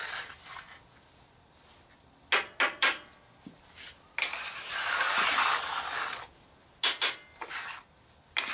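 A hand scraper pushed across a steel workbench top, gathering loose steel filings into a pile. One long scrape comes in the middle, with several sharp clacks of metal on metal before and after it.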